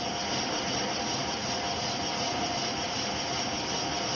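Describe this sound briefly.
Metal lathe turning a large gear blank while the tool faces its front: a steady machine drone with a cutting hiss and a faint held whine.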